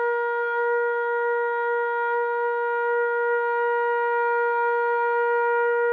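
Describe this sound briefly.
Shofar (ram's horn) sounding one long, steady held note, a tekiah gedolah-style blast.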